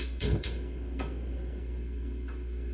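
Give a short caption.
A fork tapped three quick times against cookware.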